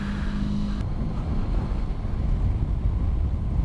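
Honda ST1100 Pan European's V4 engine running at a steady road pace, with wind and road rumble. A steady engine tone stops abruptly about a second in, leaving mostly wind and road rumble.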